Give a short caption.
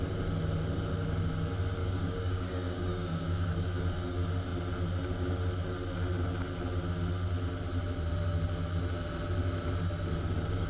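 Motors and propellers of a small remote-controlled aircraft, heard from the camera mounted on it, running steadily as it climbs and flies.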